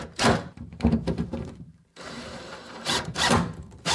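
Separate sharp knocks and taps of a cordless impact driver and screws against the wooden sauna bench as the bench screws are set, a handful of single strikes rather than a continuous run of the driver.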